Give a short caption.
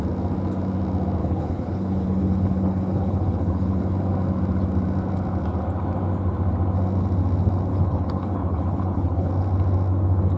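A steady low engine rumble with a deep, even hum that does not change.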